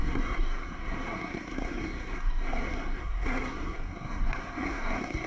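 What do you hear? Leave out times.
Off-road dirt bike engine revving up and easing off over and over as the bike is ridden slowly over a rocky trail. Several sharp knocks and some clatter come from the bike striking rocks.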